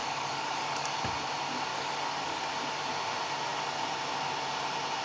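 Steady whir of a small cooling fan on the diode laser engraver, with a fixed high whine over the hiss. The stepper motors, run by Trinamic 2208 drivers, move too quietly to be heard.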